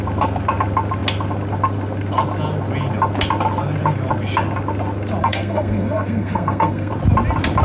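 Potter's wheel spinning with a steady low hum while wet hands shape a small clay cup on it, with scattered light clicks and ticks. A low bump sounds near the end.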